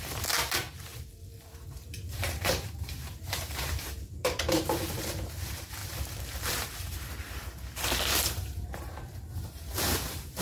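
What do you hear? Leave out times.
Black plastic parcel wrapping being slit with a box cutter and pulled off, crinkling and tearing in irregular bursts.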